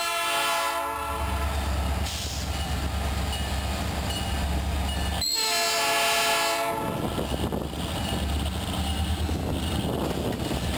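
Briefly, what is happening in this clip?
Diesel freight locomotive's air horn sounding three blasts, the last the longest and loudest, over the steady low rumble and wheel clatter of a moving freight train. The horn is sounded for a road grade crossing by a Norfolk Southern locomotive.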